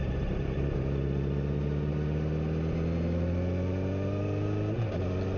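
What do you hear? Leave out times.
Kawasaki Z900RS inline-four engine and exhaust under way.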